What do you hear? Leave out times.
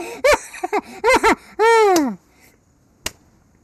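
Maniacal, Joker-style laughter in repeated bouts of rapid "ha-ha" pulses, with pauses between them.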